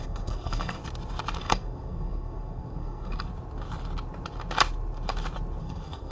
Sound effects > Objects / House appliances
Screwing and unscrewing a lid of an empty soda bottle.